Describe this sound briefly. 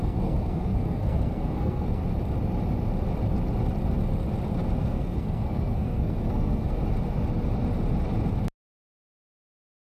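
Hot hatch's turbocharged four-cylinder engine pulling hard in top gear at high speed, heard from inside the cabin with heavy road and wind noise.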